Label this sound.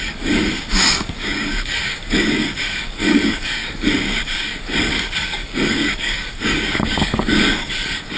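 breathing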